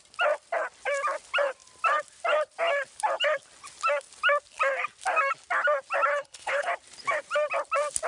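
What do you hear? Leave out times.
Beagle puppies giving tongue on a rabbit's scent.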